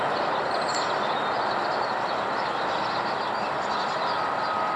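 Steady, even roar of a Boeing 737-300's CFM56 jet engines as the airliner passes overhead on approach. Near the end a steady single-pitched beep begins.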